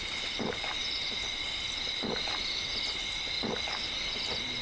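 Three soft gulps about a second and a half apart as makgeolli is swallowed from a cup, over a steady high chirring of insects.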